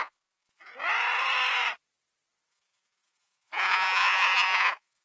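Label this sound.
animal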